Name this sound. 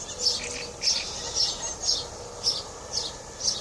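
quadcopter drone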